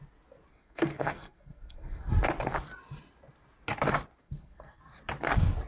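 A paddle beating thick, freshly churned sorbetes in a metal can packed in ice, making a series of dull thuds and squelches, about one a second.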